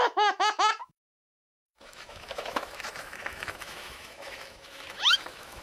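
A quick, high-pitched squeaky giggle, five or six short notes, then a second of silence. After that, faint outdoor noise with light clicks and rattles from a bicycle being ridden, and one short, sharp rising squeak near the end.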